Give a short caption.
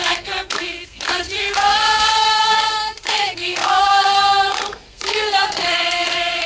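A group of mostly young women singing together, with hand claps, in short held phrases broken by brief pauses.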